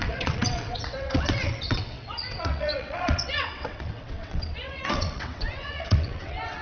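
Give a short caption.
Basketball dribbled on a hardwood gym floor during play, with repeated thumps, under the calls and shouts of players and spectators echoing in a large gym.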